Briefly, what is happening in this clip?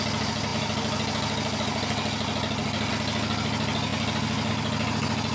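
A sawmill's log band saw and its drive running steadily: a continuous machine hum with a thin high tone above it, shifting slightly in pitch a couple of times.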